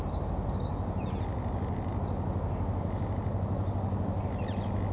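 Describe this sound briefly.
Steady low mechanical hum.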